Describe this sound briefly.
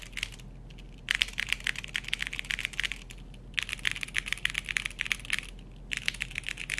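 TKD Cycle 8 tenkeyless mechanical keyboard being typed on.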